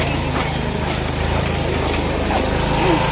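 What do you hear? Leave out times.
Steady low rumble of a running vehicle engine, with scattered clicks and faint voices over it.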